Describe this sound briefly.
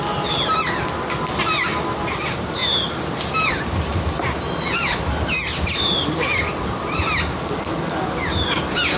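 Small birds chirping faintly: many short, separate calls scattered throughout.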